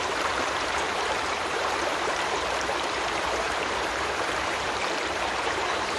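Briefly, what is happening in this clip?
Creek water flowing, a steady, even rush of running water.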